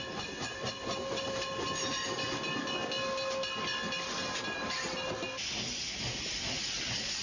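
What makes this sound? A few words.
steam locomotive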